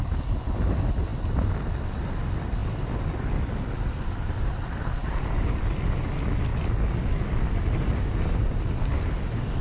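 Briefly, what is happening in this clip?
Wind buffeting the microphone of a camera riding on a moving road bicycle.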